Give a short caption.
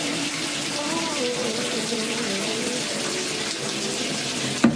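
Water pouring steadily into the tub of a top-loading washing machine as it fills.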